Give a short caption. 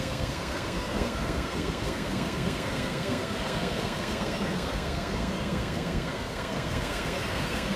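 Surf: small waves breaking and washing up a sandy shore in a steady rush of water, with wind rumbling on the microphone.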